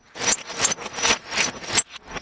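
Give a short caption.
Plastic and foil candy bags crinkling as hands open and handle them, with pieces of candy pouring out onto a wooden serving tray. The crinkling comes in irregular, dense stretches with brief pauses.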